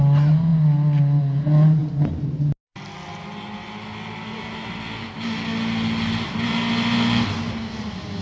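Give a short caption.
Rally cars driven flat out, approaching one after another, engines revving hard with the pitch climbing and dropping through gear changes.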